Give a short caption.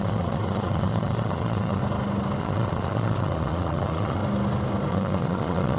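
First-generation Dodge pickup's engine running steadily under load as the truck pulls a weight-transfer sled, holding a fairly constant pitch.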